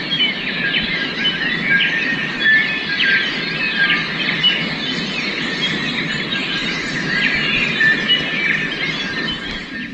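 Several small birds calling and chirping at once in a dusk chorus, many quick overlapping chirps and trills, over a steady low rush of background noise; both cut off suddenly near the end.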